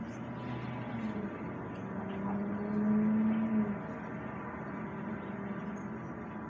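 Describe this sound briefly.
Steady engine hum inside an idling bus waiting in traffic.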